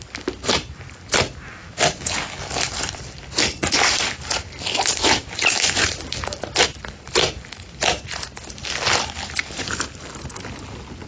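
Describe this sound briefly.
Thick mixed slime studded with foam beads being stretched and pulled, giving irregular crackling clicks and squelches with short pauses between handfuls.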